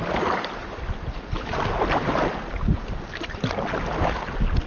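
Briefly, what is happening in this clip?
Kayak paddle strokes in the water.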